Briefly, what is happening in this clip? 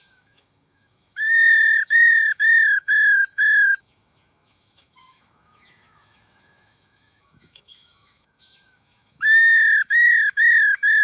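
Black-throated laughingthrush giving loud, repeated whistled calls.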